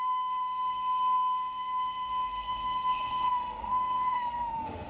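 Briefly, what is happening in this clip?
Indian Railways electric locomotive horn sounding one long, loud blast as an express approaches at speed.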